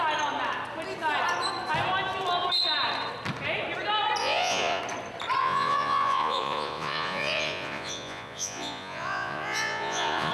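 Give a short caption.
A basketball being dribbled and bounced on a hardwood gym floor during play, with players' and coaches' voices calling out throughout.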